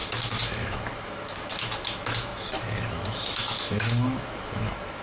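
Computer keyboard typing in several short runs of key clicks as numbers are entered into a field. About four seconds in, a brief low hum from the typist's voice comes with the loudest click.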